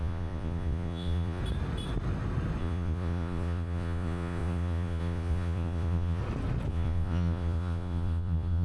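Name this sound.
road traffic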